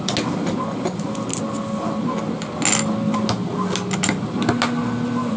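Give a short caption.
Scattered light clicks and taps of small plastic dungeon floor tiles being handled and set into a modular tabletop dungeon room.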